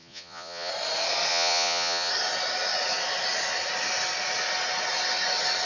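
Flyco hair dryer: a click, then it starts up, building over about a second into a steady blowing whir with a faint steady hum.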